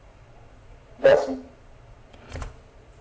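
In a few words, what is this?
speech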